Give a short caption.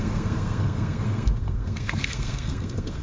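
Car road noise heard inside the cabin.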